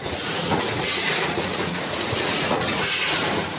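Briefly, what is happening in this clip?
Multihead weigher packing machine running through its bagging cycle.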